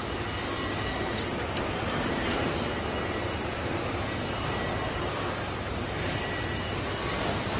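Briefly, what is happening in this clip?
Steady din of a robotic car-body assembly line.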